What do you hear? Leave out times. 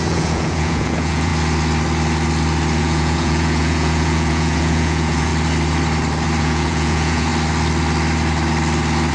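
Inboard car engine of a wooden jukung river boat running under way with a steady drone.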